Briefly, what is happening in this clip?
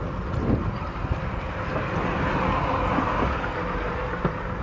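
A bicycle riding along, heard from an action camera mounted on it.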